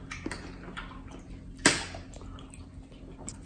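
A metal spoon clicking and scraping against a plate while stirring. There are a few light clicks and one sharper click about one and a half seconds in, over a low steady hum.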